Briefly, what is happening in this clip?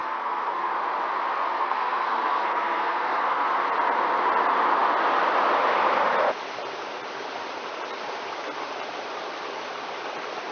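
Pontiac Firebird Trans Am V8 approaching.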